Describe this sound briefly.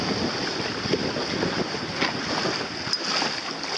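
Wind buffeting the microphone over the rush and slap of water against a small boat's hull as it moves through light chop.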